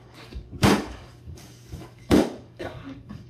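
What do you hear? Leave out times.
Two children puffing air hard into rubber balloons in quick repeated breaths, with four sharp, loud balloon pops.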